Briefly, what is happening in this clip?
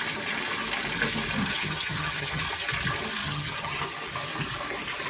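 Water from a steam boiler being filled above its skim line, running out of the skim tapping through a hose into a bucket in a steady rushing flow.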